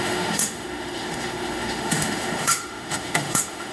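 Three sharp clicks about a second or two apart, from a reptile heat lamp's switch being tried; the lamp does not come on, which the owner puts down to overheating.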